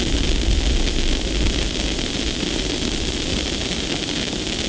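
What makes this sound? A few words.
firework fountain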